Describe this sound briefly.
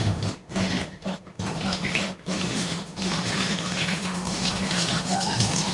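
Water running from a plastic tap into a basin, splashing unevenly as cupped hands catch it and bring it to the face.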